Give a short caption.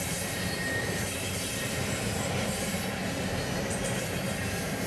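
Freight train cars rolling past with steady wheel-on-rail noise and thin wheel squeals.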